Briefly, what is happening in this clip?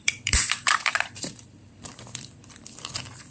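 Crinkly plastic packaging and small plastic cosmetic cases handled.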